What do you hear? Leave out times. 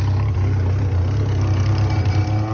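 Toyota 4A-GE inline-four from a Corolla, fitted with individual throttle bodies and an exhaust pipe about two feet long, driving a longtail boat.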